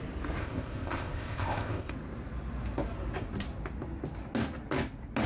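Plastic casing of an HP all-in-one PC being handled, with light scattered clicks and rattles, then three sharp loud clicks about half a second apart near the end.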